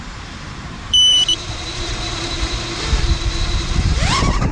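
FPV quadcopter's brushless motors: a short loud beep about a second in, then the props spinning at idle with a steady whine, and near the end the motors spool up with a fast rising whine as the quad lifts off. A steady hiss of light rain runs underneath.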